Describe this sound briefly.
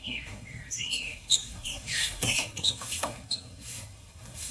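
Female green-winged saltator (trinca-ferro) calling.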